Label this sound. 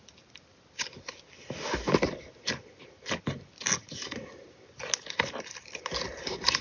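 slime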